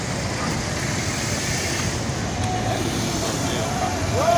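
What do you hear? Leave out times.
Steady low rumble of street traffic.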